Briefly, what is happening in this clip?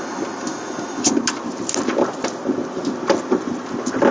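Cabin noise inside a Tesla electric car driving slowly: a steady low rumble of tyres on the road, with frequent sharp knocks and rattles.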